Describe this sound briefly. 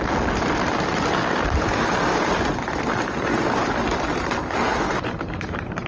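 Irregular crinkling and rustling of something being handled, with scattered small clicks and knocks.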